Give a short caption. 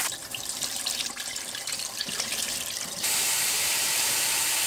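Tap water running into a stainless steel bowl while hands swish and rub dried eggplant slices under the stream to rinse them.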